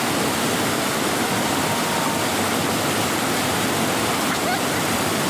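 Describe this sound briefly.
Loud, steady rush of a waterfall and its river pouring over boulders.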